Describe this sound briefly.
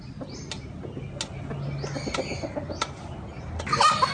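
Hens pecking food from a stainless steel dog bowl.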